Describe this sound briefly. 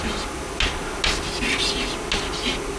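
Chalk writing on a blackboard: irregular sharp taps and short scratches as the stick strikes and drags across the board.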